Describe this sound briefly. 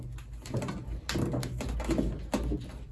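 Irregular clicks, taps and rubbing from hands working a length of slit clear plastic tubing onto a sharp edge of a spin dryer's casing, over a low steady hum.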